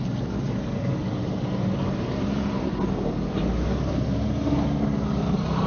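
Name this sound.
motorcycle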